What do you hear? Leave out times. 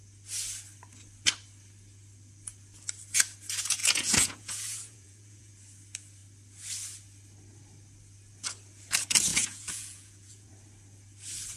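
Pages of a thin paper instruction booklet being handled and turned: short, irregular papery rustles and swishes with quiet gaps between them, over a faint steady low hum.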